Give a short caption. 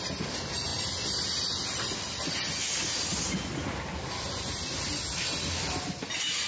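Train rolling past on the tracks: a steady rumble of wheels on rail mixed with a hissing noise, with wind buffeting the microphone.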